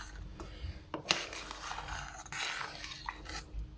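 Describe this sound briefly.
A metal spoon stirring thick rice pudding in a stainless steel pot, scraping along the bottom and sides.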